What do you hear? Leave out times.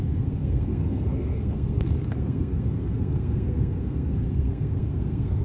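Steady low drone of a turboprop airliner's engines and propellers heard from inside the passenger cabin in cruise flight, unchanging throughout.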